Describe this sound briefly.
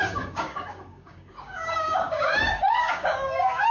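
Several women laughing and squealing together, in two bursts with a quieter lull between them.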